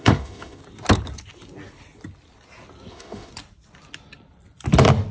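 Three sharp knocks, a third of a second in, about a second in, and the loudest about five seconds in, with faint rustling and small clicks between.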